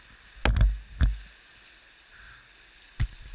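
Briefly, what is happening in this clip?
Whitewater rapids rushing steadily around a playboat kayak.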